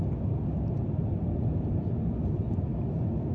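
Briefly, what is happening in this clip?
Steady cabin noise of an Airbus A350-900 in cruise: a low, even rush of airflow and engines heard from inside the cabin.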